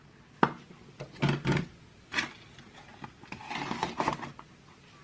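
Household objects being handled: several sharp knocks, then a short stretch of clattering and scraping about three and a half seconds in.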